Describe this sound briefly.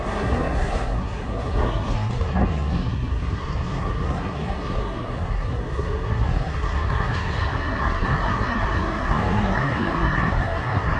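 City traffic heard from a moving bicycle: wind rumbles steadily on the microphone, and a Vienna tram runs close alongside on its tracks.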